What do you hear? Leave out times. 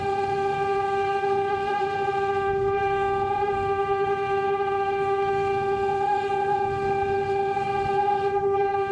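GE U15C diesel-electric locomotive's horn sounding on one steady note, heard from the cab.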